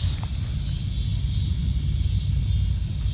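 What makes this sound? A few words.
insects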